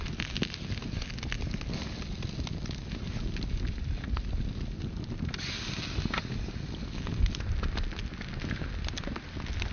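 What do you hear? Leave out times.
Wood campfire crackling with frequent sharp pops over a steady low rumble.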